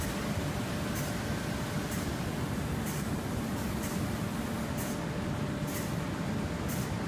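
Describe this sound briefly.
Steady machinery noise of an automated sand-core production cell with industrial robots and core machines.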